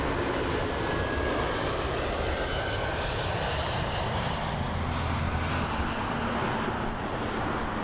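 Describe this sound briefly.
Jet airliners on final approach.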